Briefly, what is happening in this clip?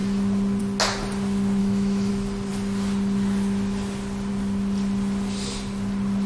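Crystal singing bowls ringing in long sustained pure tones.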